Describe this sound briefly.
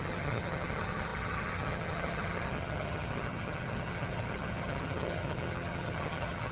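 Diesel engines of a backhoe loader and a tractor running side by side close by, a steady low drone with no break.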